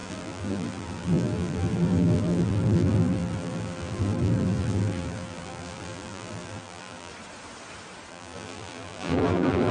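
Thunderstorm: steady rain with low rolling thunder from about a second in to about five seconds, then a sudden sharp thunderclap near the end, the loudest sound, rumbling off over about a second and a half.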